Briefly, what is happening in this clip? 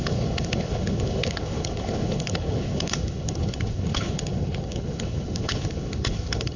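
Wood fire crackling, with scattered sharp pops over a steady low rumble.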